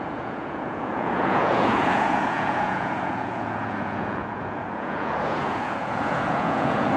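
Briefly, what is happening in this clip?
Road traffic passing on a busy highway: cars and heavy diesel trucks go by one after another, rising and fading.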